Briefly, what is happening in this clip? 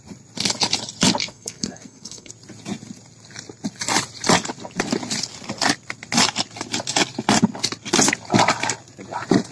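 Black plastic wrapping being torn and pulled off a cardboard parcel, crinkling and ripping in irregular bursts.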